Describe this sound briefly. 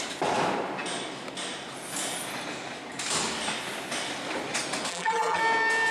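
Toronto subway train approaching with a running rumble.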